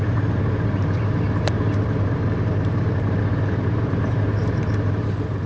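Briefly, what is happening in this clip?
A large engine running steadily with a low, even hum.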